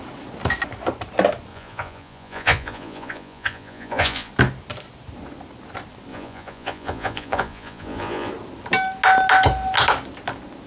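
Scattered light clicks and taps of small parts being handled as wire ends are fitted with crimp ferrules, with a short metallic ring among a cluster of clicks about nine seconds in.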